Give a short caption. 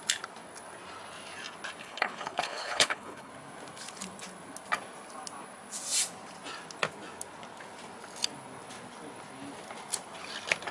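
Scattered clicks and taps of plastic housing and circuit board parts being handled and pried apart while a small handheld device is disassembled.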